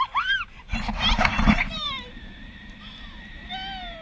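Women shrieking and laughing in high, sliding squeals while being dipped toward the water on a parasail, with a loud rush of noise about a second in.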